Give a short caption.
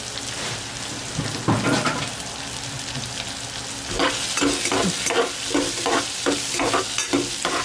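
Chopped red onions and garlic sizzling in hot oil in an aluminium pot, a steady hiss with scattered crackles.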